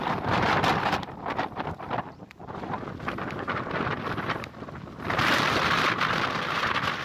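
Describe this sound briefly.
Wind buffeting the microphone in uneven gusts.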